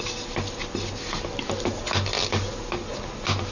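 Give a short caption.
A hand kneading pumpkin dough in a bowl: irregular soft slaps, squishes and knocks of hand and dough against the bowl.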